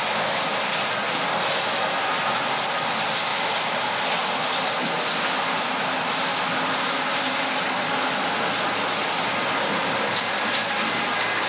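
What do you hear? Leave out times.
John Deere 8820 combine running steadily while harvesting soybeans: a dense, even mechanical drone of its diesel engine and threshing machinery, with a few faint clicks in it.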